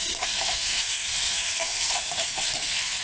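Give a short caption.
Sliced onions sizzling in oil in a steel kadai, stirred with a steel spatula that scrapes and clacks against the pan.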